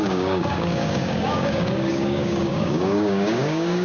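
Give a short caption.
A tube-chassis UTV's engine revving hard up a steep dirt hill climb.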